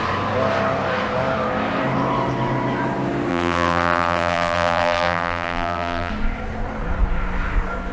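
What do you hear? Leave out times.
Race car engines, first-generation Mazda MX-5 club racers among them, rev up and down through gear changes as the cars pass, several at once at times. Tyre squeal comes in as cars slide through corners.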